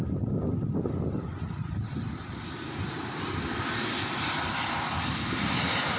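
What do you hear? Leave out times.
Batik Air Boeing 737 jetliner passing low overhead on approach with its landing gear down.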